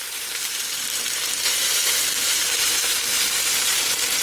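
Cornmeal-coated okra and squash sizzling and crackling in hot oil in a cast iron skillet, while a spatula spreads the pieces out across the pan. The sizzle grows a little louder about one and a half seconds in.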